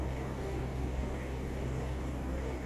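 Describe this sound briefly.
Car under way at a steady pace, heard from on board: an even, low engine drone under a steady rushing noise.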